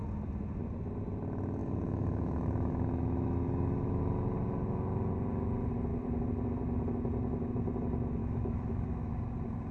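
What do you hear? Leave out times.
Touring motorcycle's engine heard from the rider's seat while riding, with wind noise; the engine note climbs and drops repeatedly.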